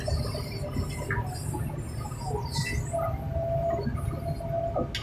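Heavy machinery running with a low, steady engine rumble, faint metal squeaks and creaks over it, and a few sharp clicks near the end.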